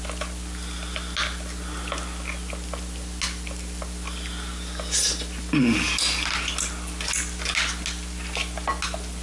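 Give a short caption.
Scattered sharp clicks and crackles of a cooked lobster's shell being picked and pried apart with a small utensil, mixed with chewing.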